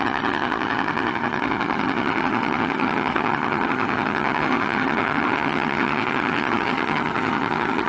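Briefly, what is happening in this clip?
Steam train passing: a steady, even rush of wheel and rail noise with no breaks.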